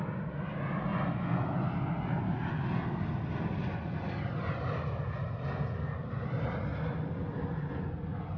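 Jet airliner passing low overhead: a loud, steady rushing rumble with slow sweeping whooshes, swelling about a second in and easing off slightly near the end.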